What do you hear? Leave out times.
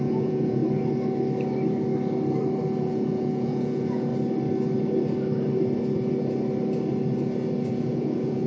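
Boeing 777-300's jet engines heard inside the cabin beside the engine during the climb after takeoff: a loud, steady hum with several steady tones over a rushing noise.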